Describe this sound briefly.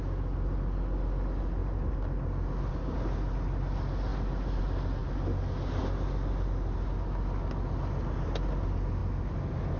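Fishing boat's engine running steadily.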